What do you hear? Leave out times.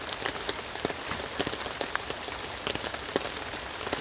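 Steady rain falling, with scattered sharp ticks of drops over the even hiss.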